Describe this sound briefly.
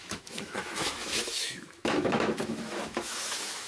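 Polystyrene foam packaging and a cardboard box being handled: rustling and scraping as the foam block is lifted out and turned over, with several sharp knocks along the way.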